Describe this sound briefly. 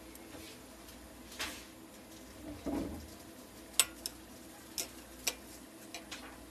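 Steady low hum of oxygen-therapy cage equipment running.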